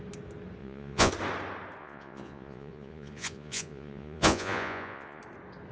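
Two 9mm shots from a Springfield Armory Range Officer 1911 pistol, about three seconds apart, each ringing out with a long echo in the indoor range. Between them come two sharp metallic clicks of the slide-lock reload, the magazine changed and the slide sent home.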